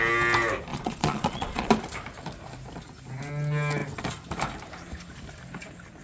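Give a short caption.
Sheep bleating.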